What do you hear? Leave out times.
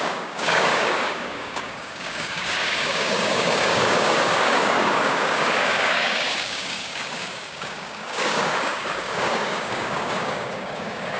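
Small waves breaking on a shingle beach and washing up and back over the pebbles.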